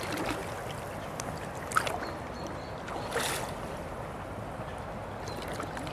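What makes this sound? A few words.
fish splash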